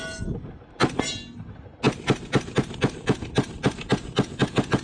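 Rifle firing: one shot, another about a second later, then rapid fire at about four shots a second, quickening near the end.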